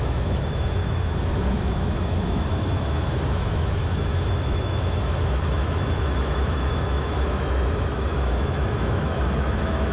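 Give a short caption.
Jet engines running steadily, heard from inside a fighter cockpit: a deep, even rumble with a thin steady high whine over it.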